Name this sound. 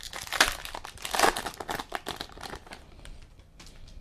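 foil wrapper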